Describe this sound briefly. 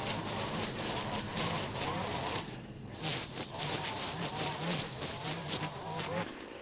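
Gas string trimmer running at high revs, a steady engine whine with its nylon line whipping through dry grass. It drops out briefly a few times.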